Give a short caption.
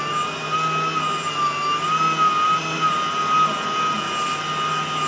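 Portable handheld washing machine's 350-watt electric motor running steadily while it churns clothes in a bucket of water, a high whine that wavers slightly in pitch.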